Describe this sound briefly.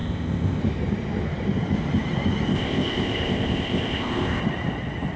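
London Midland Class 350 Desiro electric multiple units, a double set, running past on rails with a heavy rumble of wheels and a steady high whine.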